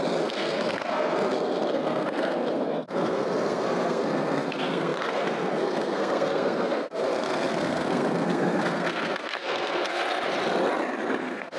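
Skateboard wheels rolling on smooth concrete, a steady rumble that drops out briefly three times.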